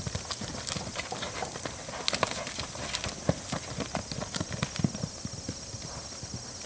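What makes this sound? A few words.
horse hooves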